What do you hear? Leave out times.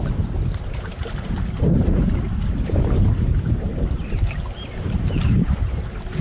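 Wind buffeting a boat-mounted action camera's microphone, a low rumble that rises and falls in gusts, with a few sharp light clicks.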